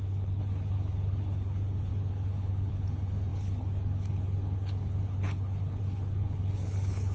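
A steady low rumble runs underneath a few faint clicks from a spoon and ceramic bowl while noodles are eaten, about halfway through.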